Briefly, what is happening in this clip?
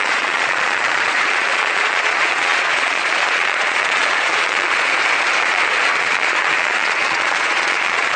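Audience applause, a dense, steady clapping.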